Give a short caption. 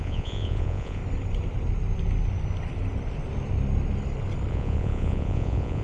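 Steady low rumble of a tugboat's diesel engine pushing a flat car ferry, with a faint high whine above it that wavers slightly in pitch.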